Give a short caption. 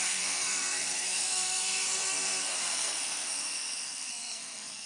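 Radio-controlled model helicopter flying: the whine of its rotor and motor shifts in pitch as it manoeuvres and grows louder as it comes in close.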